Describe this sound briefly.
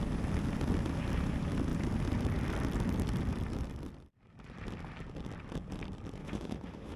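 Wind rushing over the microphone and the rumble of a mountain bike descending fast on rough ground.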